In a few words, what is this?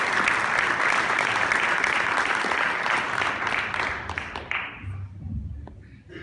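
applause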